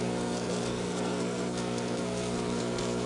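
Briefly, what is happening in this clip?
Aquarium filter running.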